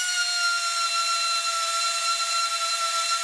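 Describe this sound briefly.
Small vacuum-cleaner motor pushed to its limit, spinning above 80,000 RPM with a steady high-pitched whine.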